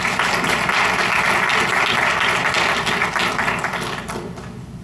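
Small audience applauding, the clapping strongest over the first three seconds and dying away about four and a half seconds in.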